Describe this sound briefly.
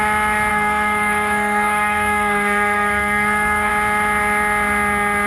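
Brushless electric motor and pusher propeller of a HobbyKing Bixler model glider running in flight, heard from the cockpit camera as a steady whine over wind rush.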